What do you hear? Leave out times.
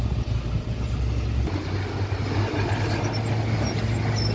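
Dump truck's diesel engine running with a steady low hum while the raised bed tips out a load of rock and soil. Two sharp knocks cut through.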